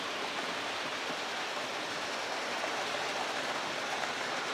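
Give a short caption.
OO gauge model trains running on the layout's track: a steady whirr and rattle of a locomotive's motor and the coach wheels over the rails.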